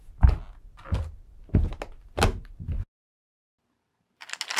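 Footsteps on a hard floor: five thudding steps at an even walking pace, about two-thirds of a second apart. A short scraping noise follows near the end.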